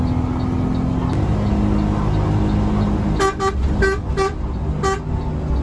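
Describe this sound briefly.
Bus engine drone heard from inside the cabin.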